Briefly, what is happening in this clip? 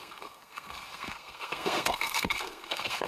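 Dead wooden branches snapping as they are broken by hand.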